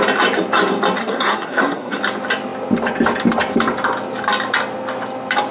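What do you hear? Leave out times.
Steel angle pin being worked back and forth in a freshly tack-welded collar on a tractor's three-point rear blade, with rapid runs of metal clicking, rattling and scraping. The pin is binding in the tight new collar.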